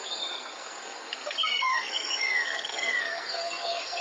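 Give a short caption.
A chorus of several birds calling over one another.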